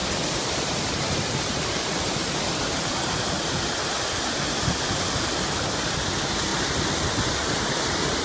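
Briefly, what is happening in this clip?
Steady rushing of fast-flowing river water around concrete stepping stones.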